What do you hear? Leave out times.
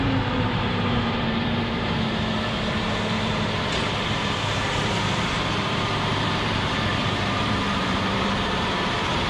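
Large vehicle engine running steadily.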